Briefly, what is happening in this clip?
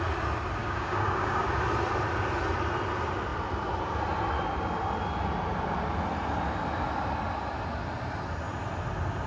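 Jet airliner engines at departure thrust, a loud, steady engine noise with no speech.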